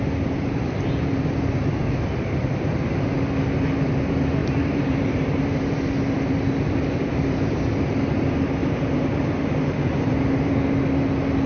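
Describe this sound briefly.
Steady drone of machinery with a constant low hum that holds its pitch throughout.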